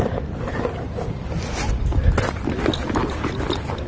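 Handling noise as a camera is carried and set down on the ground: irregular scuffs, knocks and footsteps.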